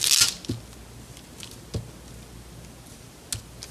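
Paper stickers being handled on a planner page: a short rustle of paper about a quarter second in, then a few faint taps and clicks.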